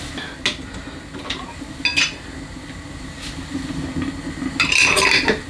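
Metal clinks and knocks of a small saucepan and metal jar lids being handled: a couple of single knocks, then a busier clatter about four and a half seconds in, as lids just boiled to sterilise them are lifted out and set on glass jars.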